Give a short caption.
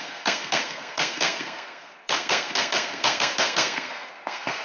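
Rapid pistol fire during an IPSC stage: about twenty loud shots, many fired as quick pairs.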